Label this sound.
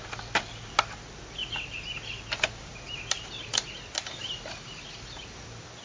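hand tools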